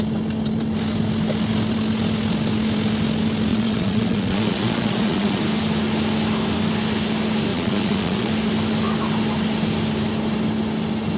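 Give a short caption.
The small air-cooled engine of a Karumo GC-K300 slope mower idling steadily, with a constant hum.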